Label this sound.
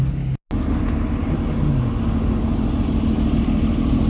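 bus engine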